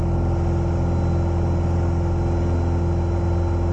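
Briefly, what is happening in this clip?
Light aircraft's piston engine and propeller droning steadily at constant power, heard from inside the cockpit.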